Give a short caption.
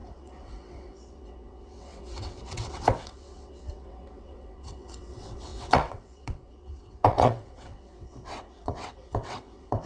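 Chef's knife cutting a tomato on a cutting board.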